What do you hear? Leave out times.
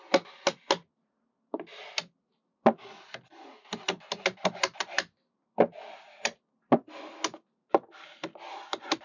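Small magnetic balls clicking and snapping together, with short rattling runs as strings of balls are handled and set in place. The clicks come irregularly, some in quick runs, with brief silent gaps between.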